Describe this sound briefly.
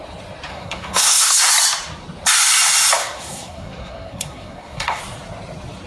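Pneumatic crimper cycling to crimp a fiber-optic connector's hex crimp sleeve over the cable's Kevlar.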